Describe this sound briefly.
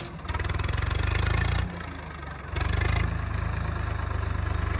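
Swaraj 744 FE tractor's diesel engine working under heavy load as it hauls a loaded trailer.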